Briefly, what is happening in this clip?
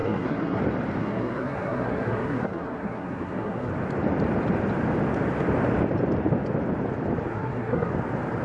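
Peterbilt semi truck's diesel engine running under load as it pulls a grain hopper trailer away, with tyre and road noise.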